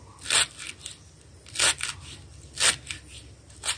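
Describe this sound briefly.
Kitchen knife chopping spring onion and fresh herbs on a thick wooden chopping block.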